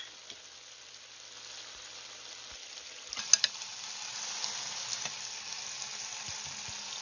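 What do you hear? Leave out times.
Semolina halwa sizzling in a metal pan, with the odd clink of utensil on metal.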